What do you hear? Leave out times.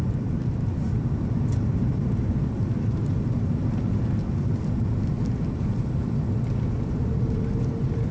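Steady low roar inside the cabin of an Airbus A330-300 on approach: airflow and its Rolls-Royce Trent 772B engines.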